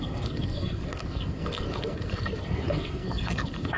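Chickens clucking in the background, their short calls mixed with scattered sharp clicks. Near the end a louder rough sound lasts about a second.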